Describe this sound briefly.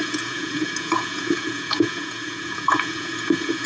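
Rain falling steadily.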